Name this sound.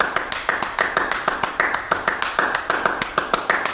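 tapping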